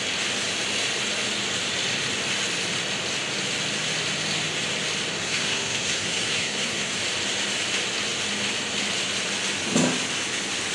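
Large-format outdoor solvent printer running while it prints: a steady hiss and whir from its fans and moving print carriage. A brief knock about nine and a half seconds in.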